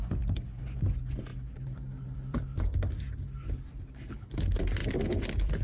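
Handling noises on a metal jetty deck while a landed eel is dealt with and the fishing line cut: a few sharp clicks and knocks, then a louder stretch of scuffling and rattling near the end, over a steady low hum.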